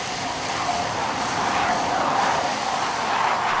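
A-4 Skyhawk jet in flight: a steady rushing engine noise that builds slightly over the first two seconds.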